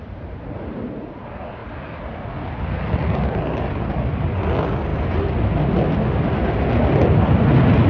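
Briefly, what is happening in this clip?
Eurofighter Typhoon FGR4 fighter jet's twin Eurojet EJ200 engines during a display pass.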